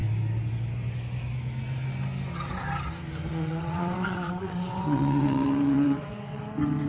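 Cars running hard through a race-circuit corner: engines accelerating with rising pitch, a brief lift off the throttle about five and a half seconds in before the engine picks up again, and tyres squealing briefly around two and a half seconds in.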